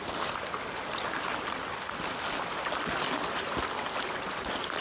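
Shallow river water running over gravel: a steady, even rush, with a few faint splashes near the end.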